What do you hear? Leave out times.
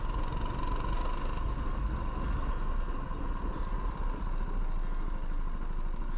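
Go-kart's small petrol engine running close under the driver, with wind and road noise.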